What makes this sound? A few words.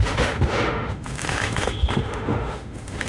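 sand cement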